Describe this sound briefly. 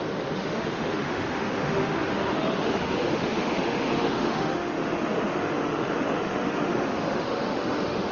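White water of a mountain stream and waterfall rushing steadily.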